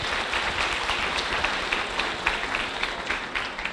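Audience applauding, a steady patter of many hands clapping that dies away near the end.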